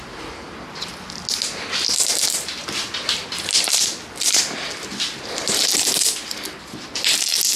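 An old window rubber seal being pried and pulled out of a car body's window opening by hand, crackling and scraping in short, irregular spells as it tears away from the sticky old sealant.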